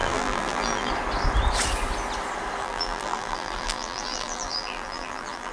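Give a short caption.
Outdoor creekside ambience: a steady wash of noise that slowly fades.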